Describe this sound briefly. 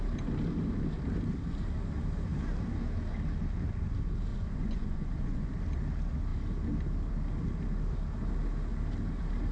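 Steady low rumble of a sport-fishing boat's engines under way.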